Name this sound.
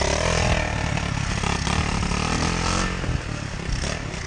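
motorcycle engine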